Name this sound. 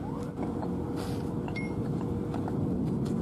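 machine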